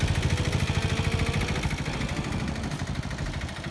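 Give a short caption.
Water flowing fast over a grassy field, with an engine running close by.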